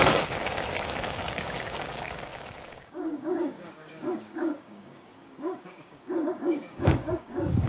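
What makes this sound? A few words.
sizzling food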